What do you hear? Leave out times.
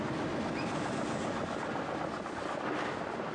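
Tracked hydraulic excavators with their diesel engines running under load, with steady engine hum and repeated clanking and clattering of steel tracks and rock spoil as they dig and travel over the spoil.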